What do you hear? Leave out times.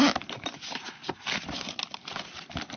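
Tools and equipment being handled: irregular thunks, knocks and rattles.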